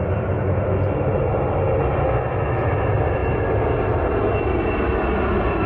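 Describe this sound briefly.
Four turbofan engines of a C-17 Globemaster III running at takeoff power through the takeoff roll and climb-out: a loud, steady jet noise with a high whine that slowly falls in pitch.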